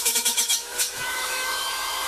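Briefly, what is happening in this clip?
Electric hand planer set to its full 2 mm depth of cut, shaving a scarf bevel into plywood sheets.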